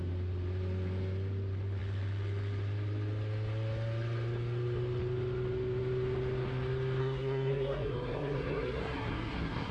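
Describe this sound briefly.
Four-cylinder engine of an Econo4 dirt-track race car heard from inside its cabin, running hard under load.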